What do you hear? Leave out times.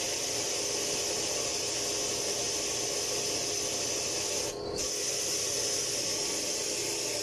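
Compressed air hissing steadily as it is blown into the engine's cooling system, forcing the coolant out of the radiator.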